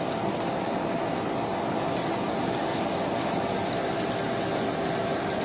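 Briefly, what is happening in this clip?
Fleischmann N-scale model trains running on the track.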